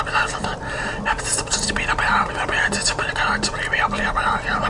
Speech > Solo speech
VOXWhsp-Blue Snowball Microphone, MCU Whispering Nicholas Judy TDC
quiet, Blue-brand, male